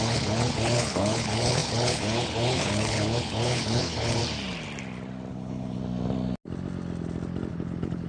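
Brush cutter engine revving up and down in quick surges, about two a second, as it cuts through weeds, then dropping to a steady idle about four and a half seconds in. The sound cuts out for an instant just before seven seconds, and the idle carries on.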